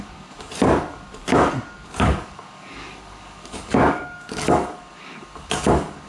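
Kitchen knife chopping food on a plastic cutting board: about nine sharp knocks, roughly one every three-quarters of a second, with a short pause in the middle.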